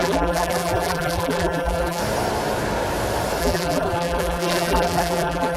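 Crankshaft grinder running steadily, its abrasive wheel grinding a crankshaft journal on a final traverse to clean up the journal's radii and sidewalls.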